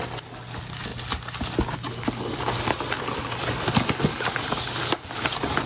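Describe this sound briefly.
Hand digging through a cardboard box packed with polystyrene packing peanuts: a dense, irregular rustle and crackle of foam pieces rubbing and clicking together, with a few light knocks as some spill out.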